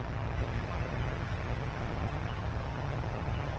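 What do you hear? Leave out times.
Wind buffeting the microphone over a steady outdoor hiss, with a few faint, short high chirps scattered through.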